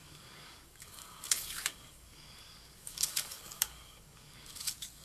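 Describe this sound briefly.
Small kitchen knife slicing through ripe tomatoes held in the hand.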